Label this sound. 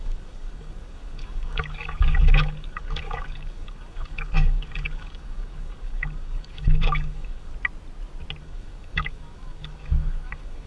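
water splash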